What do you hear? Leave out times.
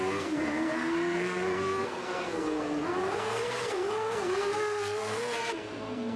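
Rally car engines revving hard at speed, the pitch climbing and dropping again and again.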